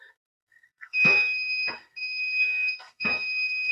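Workout interval timer sounding its end-of-round signal: three long, steady, high-pitched beeps, each just under a second, one after another, starting about a second in.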